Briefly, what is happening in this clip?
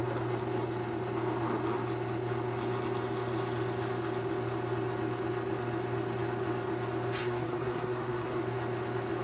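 Benchtop drill press motor starting up and running steadily with an even hum while the bit drills part way into metal hinge holes through a self-centering guide sleeve; a brighter cutting hiss rises over the hum a few times.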